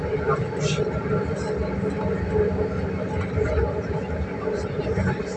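Running noise of a moving passenger train heard from inside the carriage: a steady rumble of wheels on rails with a steady low hum.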